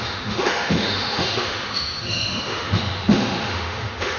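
Squash rally: the ball is struck by rackets and smacks against the court walls in several sharp hits, the loudest about three seconds in, with shoes squeaking on the court floor.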